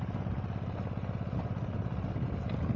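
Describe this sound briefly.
Engine of a four-wheel reaper binder running steadily under load as it cuts standing wheat, with occasional short clicks and clatter from the machine.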